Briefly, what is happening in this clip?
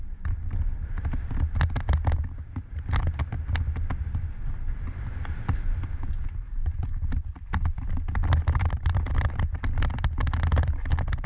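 Mountain bike riding down a dirt singletrack, heard from a helmet-mounted camera: a steady low rumble from tyres and wind on the microphone, with frequent rattles and knocks from the bike over rough ground.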